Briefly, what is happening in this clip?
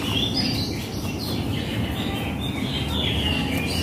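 Birds chirping and calling, many short rising and falling chirps, with a few faint clicks.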